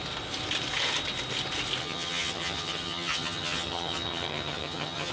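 Soft rustling and small clicks of hands handling a patient and medical equipment, over a faint steady high-pitched tone.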